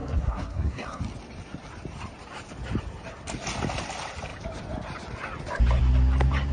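Dogs playing, with whines, yips and a bark, and splashing as one dog steps through a plastic wading pool. About five and a half seconds in, a steady low hum starts suddenly and is louder than the rest.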